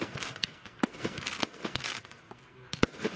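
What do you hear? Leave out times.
Fireworks display going off.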